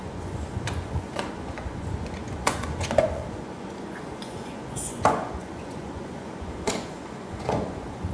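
Hard plastic clicks and knocks, a handful spread unevenly over several seconds, as a Ninja Creami ice cream maker's outer bowl is twisted off the machine and its paddle lid is unlocked and lifted off.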